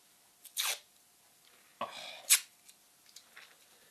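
Adhesive tape being picked at and peeled off its roll, with the end refusing to come free cleanly. A short rasp about a second in falls in pitch, a brief sharp rip comes halfway through, and faint ticks follow near the end.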